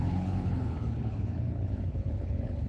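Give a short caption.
ATV engine running under way, its note rising and falling with the throttle.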